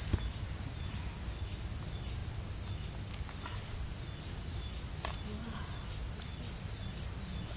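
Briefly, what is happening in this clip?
Steady high-pitched drone of a forest insect chorus.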